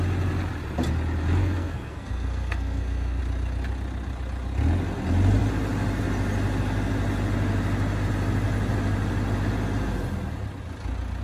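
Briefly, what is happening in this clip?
Caterpillar 426F backhoe loader's diesel engine running, its note rising and falling as the machine works.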